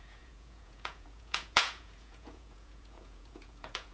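An open log fire crackling: a scatter of sharp pops and snaps, the loudest just under two seconds in, over a steady low hum.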